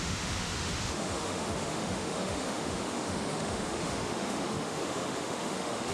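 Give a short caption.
Steady rush of water from a mountain stream and falls, with no distinct events.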